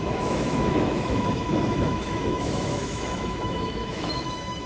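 New York City subway 4 train cars rolling along the platform and slowing as they pull into the station. Wheels rumble on the rails under a steady high whine, with two short hisses, about half a second in and again about two and a half seconds in.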